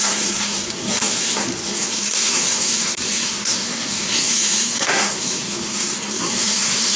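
Four sharp snips, a second or so apart, as scissors cut through the butcher's netting on a smoked boneless leg of lamb, over a steady low hum and hiss.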